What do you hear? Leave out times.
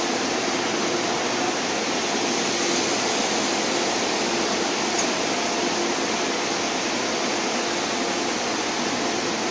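Steady air-conditioning and ventilation noise beside a metro train standing with its doors open in an underground station: an even hiss with a faint low hum running under it.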